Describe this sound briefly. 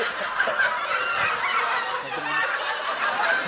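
Several people laughing and chuckling.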